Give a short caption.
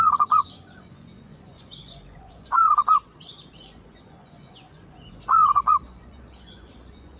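Zebra dove calling.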